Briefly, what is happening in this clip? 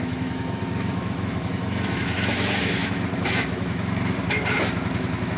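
Gas string trimmer's small engine running steadily at low speed, with a few sharp clicks.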